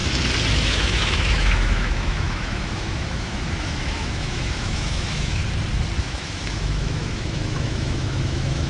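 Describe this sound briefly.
Cars driving along a wet street.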